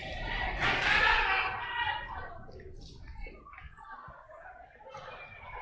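Gymnasium ambience at a volleyball match: a low murmur of crowd voices in a large hall, with a faint thud about four seconds in.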